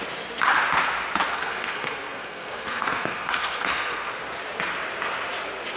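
Recurve bows being shot along a line of archers: scattered sharp snaps and thuds of strings released and arrows landing, at irregular intervals, the loudest about two-thirds of a second in.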